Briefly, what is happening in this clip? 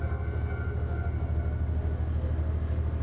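Isumi 200-type diesel railbus running along the line, heard from inside the car: a steady low engine drone with the rumble of wheels on rail and a few short clicks.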